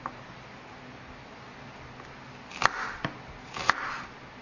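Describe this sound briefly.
Kitchen knife slicing a long green onion on a wooden cutting board.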